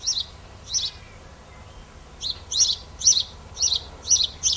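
Songbird chirping: short high notes, a few spaced out at first and then a quicker run of about two a second in the second half, over a faint steady low rumble.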